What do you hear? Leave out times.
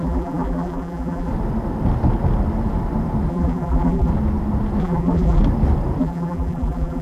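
Car driving: a steady low rumble of tyres and engine.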